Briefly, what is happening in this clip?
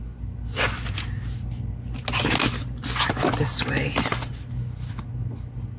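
A snap-off utility knife cutting through a hardback book cover's board and spine along a ruler: scattered clicks and scrapes.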